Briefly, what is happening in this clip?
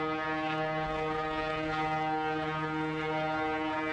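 Ship's horn of the cruise ship MS Hanseatic Nature sounding one long steady blast, a deep tone rich in overtones.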